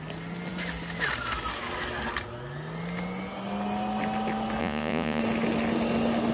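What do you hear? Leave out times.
Electric centrifugal juicer running as fruit is pushed down its feed chute, with a few sharp clicks early.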